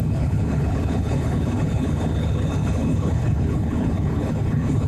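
Steady low rumble of a jet airliner heard from inside the cabin on final approach to landing: engine noise and airflow, with a faint high steady whine.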